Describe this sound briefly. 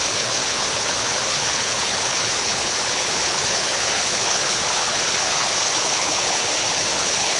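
Steady rushing of water from a rocky rainforest stream and waterfall.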